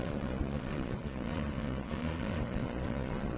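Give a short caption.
Small motorcycle engine running steadily while riding along a road, with wind buffeting the microphone; the engine note shifts a little as the speed changes.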